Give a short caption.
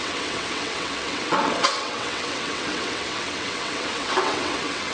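A few scattered metallic clanks of a steel bar being handled on a striking anvil, over a steady rushing background noise.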